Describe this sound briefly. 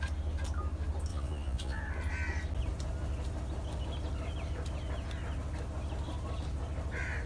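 Birds calling in the background over a steady low rumble, with scattered faint clicks.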